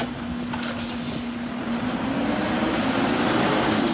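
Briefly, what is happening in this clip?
Mack side-loader garbage truck's diesel engine idling.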